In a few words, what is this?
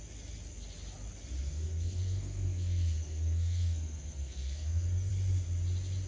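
rumble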